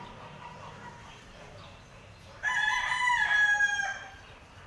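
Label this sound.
rooster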